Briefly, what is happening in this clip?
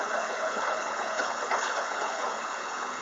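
Komatsu PC200-6 crawler excavator's diesel engine running steadily.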